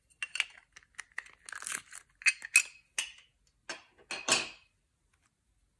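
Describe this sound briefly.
Soft modelling clay being handled by hand, pressed into and peeled from a plastic mould.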